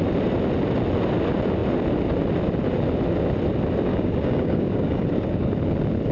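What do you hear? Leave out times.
Wind buffeting a skier's camera microphone while skiing downhill: a loud, steady low rumble.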